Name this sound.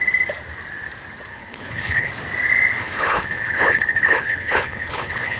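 noodle slurping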